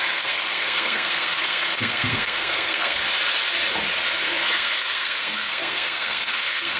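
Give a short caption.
Chicken pieces sizzling in hot oil in a kadhai as a yogurt marinade is poured in and stirred through with a wooden spatula. The steady frying hiss runs under scattered scrapes and light knocks of the spatula against the pan.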